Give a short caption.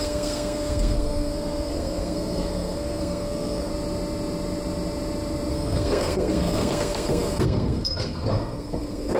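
Steinex hydraulic stone splitter running with a steady two-tone hum, as a granite block is shoved over the steel table and split.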